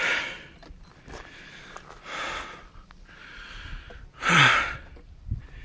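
A hiker breathing hard, out of breath on a steep uphill climb: a loud exhale about every two seconds, the loudest about four and a half seconds in, carrying a short falling voiced sigh.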